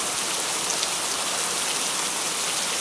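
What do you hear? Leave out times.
Steady rain: an even hiss of falling water, flecked with small drop ticks, that does not change.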